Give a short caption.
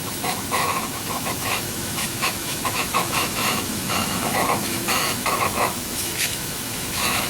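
Black paper-wrapped grease pencil scratching across paper in short, irregular strokes while drawing lines.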